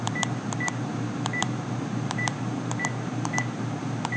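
Panasonic KX-TGM450S cordless handset keypad being dialed: a faint click and short high beep with each key press, about seven presses at an uneven pace of roughly one every half second.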